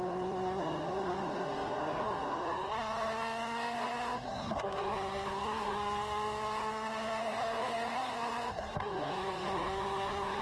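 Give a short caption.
Ferrari F40's twin-turbo V8 through a Tubi Style exhaust.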